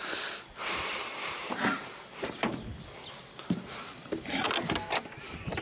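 Footsteps scuffing on gravel and straw, then a quick cluster of metallic clanks and knocks about five seconds in as someone climbs into a skid loader's cab by its grab handle. The loader's engine is off.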